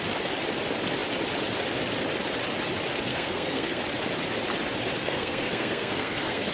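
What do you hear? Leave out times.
Waterfall and river rapids rushing steadily, white water pouring and splashing over rocks.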